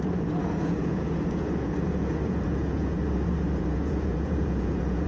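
Jet airliner cabin noise in cruise: a steady low rumble of engines and airflow, heard inside the cabin.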